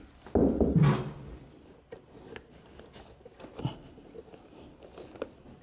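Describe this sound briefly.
Handling noise from repotting a large bonsai.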